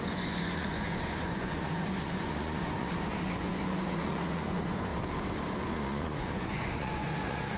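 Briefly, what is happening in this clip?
Racing kart engine running hard under load, heard onboard, its pitch drifting slowly up and down as the revs change with the throttle.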